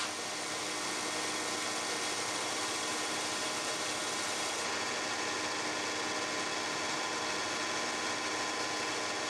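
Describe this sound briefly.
Bacharach diesel injection pump test stand running a VE rotary injection pump, a steady mechanical hum with a whine.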